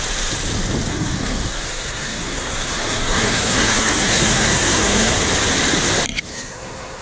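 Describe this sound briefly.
Sea surf surging and washing among the boulders of a rocky breakwater, with wind rumbling on the microphone.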